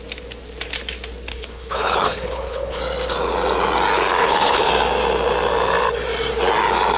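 Wolverine clawing at a log cabin's wall and window. A rasping scrape comes about one and a half seconds in, then a long stretch of scratching with snarling noise, and another loud scrape near the end.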